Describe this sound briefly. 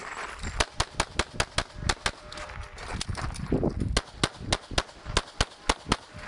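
Rapid semi-automatic pistol fire from a CZ 75.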